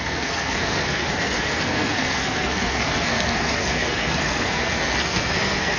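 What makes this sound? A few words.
rain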